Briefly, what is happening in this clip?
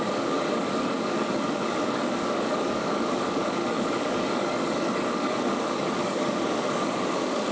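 Cabin noise of a Lockheed L-188 Electra in flight: its Allison 501 turboprop engines and propellers give a steady, unchanging drone with a high hum running through it.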